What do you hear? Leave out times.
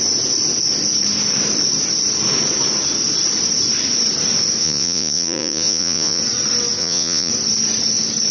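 Cricket chirping in a steady, continuous high-pitched trill, with a few faint knocks along the way.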